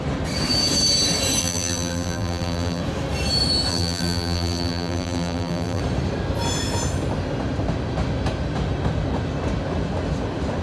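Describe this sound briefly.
Freight cars of a CSX mixed freight train rolling steadily past, with several bouts of high-pitched wheel squeal.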